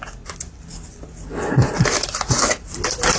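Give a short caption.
Cellophane wrappers of trading-card cello packs being torn open and crinkled, in a series of irregular rustling bursts with a few sharp crackles.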